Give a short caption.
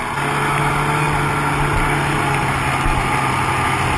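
Snowmobile engine running at a steady speed, its pitch wavering slightly with the throttle, with scattered sharp knocks.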